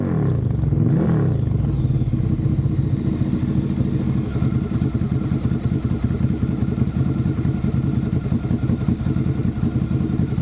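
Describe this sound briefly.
Ducati Monster 1100 EVO's air-cooled L-twin engine running at operating temperature through a Competition Werkes GP slip-on exhaust, with quick throttle blips that rise and fall.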